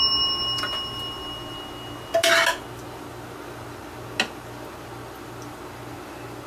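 A bell-like metallic ring fading away over the first two seconds, then a short clatter of a metal serving spoon against the aluminium pot and dishes about two and a half seconds in, and a single light click near four and a half seconds.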